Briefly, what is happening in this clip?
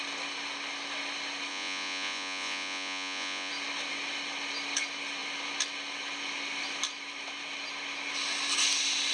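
Steady loud whine and rush of a parked Boeing 737-400's auxiliary power unit running on the apron, with a constant hum underneath.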